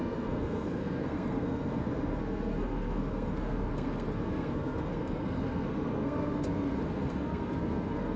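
Steady low rumble and hiss of a stationary car, heard inside the cabin.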